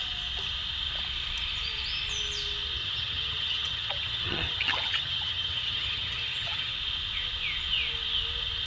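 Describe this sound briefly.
A hooked pacu splashing at the pond's surface several times as it is played on a bent rod.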